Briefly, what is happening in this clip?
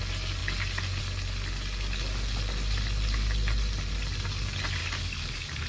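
Fish frying in hot oil in a pan over a wood fire, a steady sizzling hiss.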